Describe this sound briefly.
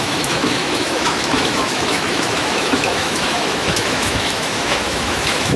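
Steady rain falling and pattering on surfaces, with scattered sharper drip-like taps.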